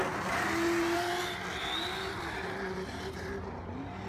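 Traxxas Slash 4x4 RC short course truck driven hard in fast circles on asphalt: its electric drive whines, the pitch rising and falling with the throttle, over the hiss of tyres on the pavement. It is loudest about a second in and fades a little toward the end.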